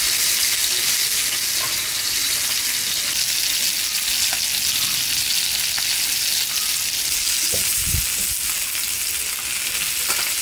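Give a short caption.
Green-masala-coated fish sizzling in shallow hot oil on a flat tawa.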